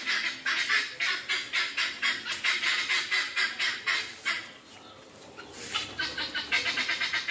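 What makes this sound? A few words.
guineafowl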